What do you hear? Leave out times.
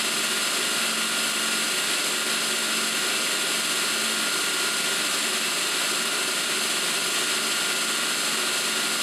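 Burr King belt grinder running steadily, its abrasive belt grinding the tip of a steel twist drill bit held against the rubber-coated contact wheel. The sound is a continuous hiss with a steady high whine.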